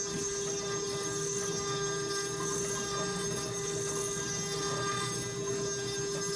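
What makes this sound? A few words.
CNC router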